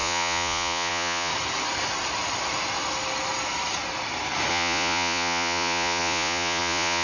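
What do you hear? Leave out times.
Homemade sawmill's blade cutting lengthwise through an old coconut-palm (glugu) log, a steady, loud sawing noise with the machine running under load.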